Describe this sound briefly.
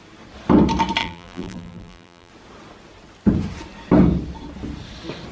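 Steel pipe wrench clanking and clinking against a galvanized elbow fitting as the fitting is tightened onto a threaded port of a steel cylinder. There are four main metallic clanks with brief ringing, plus lighter clinks between them.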